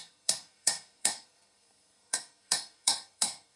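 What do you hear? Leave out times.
Small hammer tapping a seal-driving mandrel to press valve stem seals onto the valve guides of a VAZ-2111 8-valve cylinder head, in short bursts of three or four sharp taps per seal.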